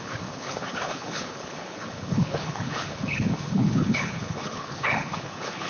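An Alaskan malamute and an American Staffordshire terrier play-fighting: short bouts of low growling, with scuffling of paws on grass and a few brief high squeaks.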